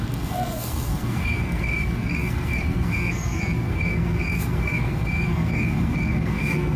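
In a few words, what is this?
cricket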